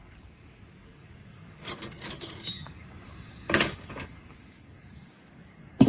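Metal clinking and clanking as steel kebab skewers and a stainless steel colander are handled on a wooden table. There are a few light clinks about two seconds in, a louder clank just before four seconds, and a sharp clank at the very end.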